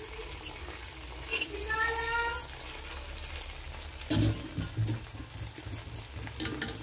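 Rice and whole spices frying in oil in a cooking pot, a low sizzle with stirring. There is a short rising whine about two seconds in, and a single sharp knock a little after four seconds, followed by small scraping clicks.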